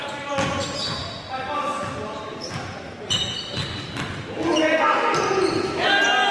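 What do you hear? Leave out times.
Basketball dribbled on a gym floor during a game, with players' voices echoing in the large hall.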